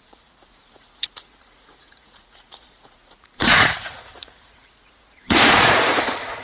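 A 2-inch canister firework shell fires. A sharp bang launches it from its mortar, and about two seconds later a second bang bursts it high up, its echo fading away over nearly two seconds.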